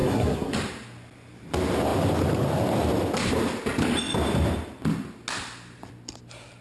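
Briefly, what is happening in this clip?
Skateboard riding a wooden mini ramp: the wheels rumble across the plywood in loud stretches, broken by sharp clacks and slams of the board on the ramp, with quieter gaps between runs.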